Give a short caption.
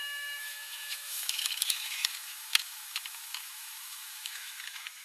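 Scattered sharp knocks of a horse's hooves on the ground as it canters across a cross-country course.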